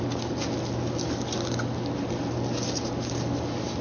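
White-faced capuchin monkey giving short, very high-pitched squeaks: a quick run of three about one and a half seconds in, and two more near the end.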